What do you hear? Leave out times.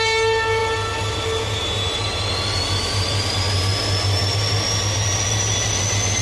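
Diesel locomotive engine running with a low drone.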